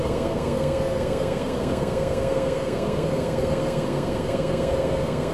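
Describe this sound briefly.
Steady mechanical hum holding one constant tone, the even drone of a running fan or similar appliance.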